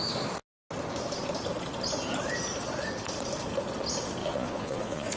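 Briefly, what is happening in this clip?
Short, high-pitched chirps and whistles repeating over a steady hiss of background noise.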